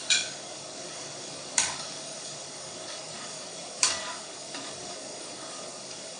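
Gulab jamun balls frying in hot oil with a faint steady sizzle, and a wire spider strainer clinking sharply three times against metal.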